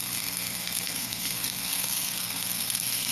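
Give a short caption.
Soldering iron melting solder along fluxed copper foil on a stained glass seam.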